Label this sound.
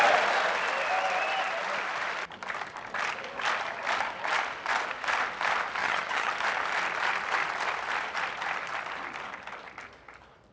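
tennis rally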